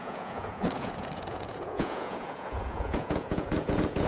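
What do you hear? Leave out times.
Fireworks going off: a rapid series of sharp bangs and crackles.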